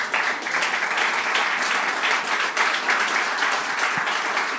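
Church congregation applauding: a dense, steady clatter of many hands clapping that breaks out suddenly and holds without a break.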